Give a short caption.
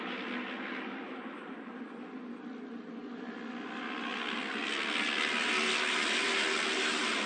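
Several Japanese auto race motorcycles with 600cc twin-cylinder engines running at racing speed, their engine pitch rising and falling as the bikes come past.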